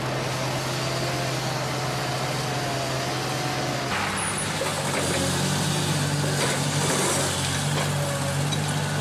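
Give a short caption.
Hydraulic tracked excavators working: a diesel engine runs steadily under load as a grapple handles a felled tree.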